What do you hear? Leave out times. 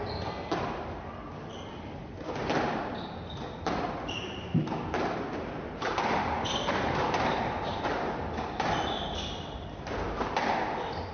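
Squash rally.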